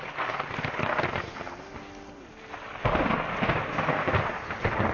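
Thunder from a rapidly intensifying thunderstorm, crackling and rumbling. It eases off mid-way, then a sudden loud clap breaks about three seconds in and rumbles on.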